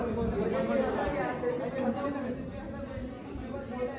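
A group of young men chattering, many voices talking over one another with no single clear speaker.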